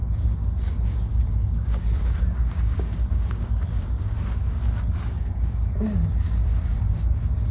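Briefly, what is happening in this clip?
A steady, high insect trill.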